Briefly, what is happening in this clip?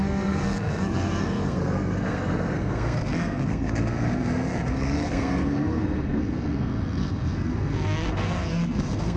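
2021 KTM 250 SX-F's single-cylinder four-stroke engine revving hard under acceleration, heard from onboard the bike.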